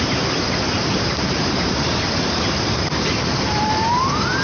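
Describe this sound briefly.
Outdoor nature ambience.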